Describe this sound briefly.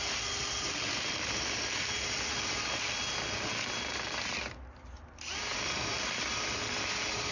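Cordless drill spinning a rotary brush rod inside a dryer vent duct: a steady whir with the brush scrubbing along the duct.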